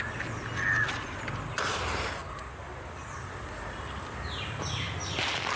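Newspaper crinkling in the hands, then a match struck and the paper catching fire with crackling near the end.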